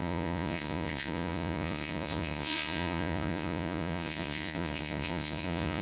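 Small clicks and taps of an empty snail shell being batted across paving stones by kittens, over a steady outdoor hum. About two and a half seconds in, one short, loud pitched tone stands out above the rest.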